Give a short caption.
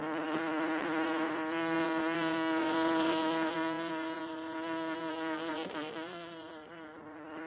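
Honey bees buzzing: a close, pitched buzz that wavers in pitch and loudness.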